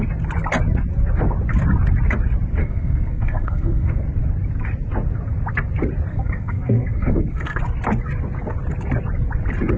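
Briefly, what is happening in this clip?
Small waves lapping and slapping against a small boat's hull in irregular splashes, over a steady low wind rumble on the microphone.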